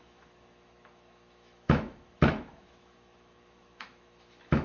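Grand piano keys knocking down and back as they are checked with test weights for downweight, in two pairs of wooden thuds about half a second apart, with a faint tick between them.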